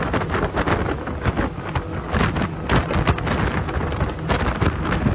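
Wind buffeting the microphone on a fast-running center-console boat, with water hissing and splashing along the hull in many short, sharp slaps.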